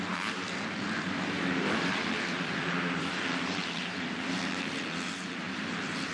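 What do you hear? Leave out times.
MX1 motocross bikes racing on the track, their engines revving up and down in a steady loud drone with the pitch rising and falling as riders work the throttle and shift.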